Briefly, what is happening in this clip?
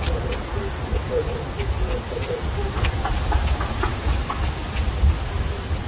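Cicadas buzzing in chorus, a steady high-pitched drone, with short high notes scattered over it and a low rumble underneath.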